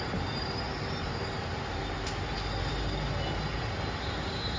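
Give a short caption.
Steady low rumble of street traffic, with a few sharp knocks.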